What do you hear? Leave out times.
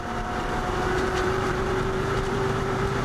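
Holden LS3 V8 in a Nissan Skyline R32 race car, heard from inside the stripped cabin.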